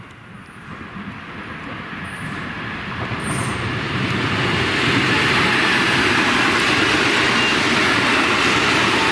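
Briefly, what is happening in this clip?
A JR West electric commuter train approaching, running past and fading away.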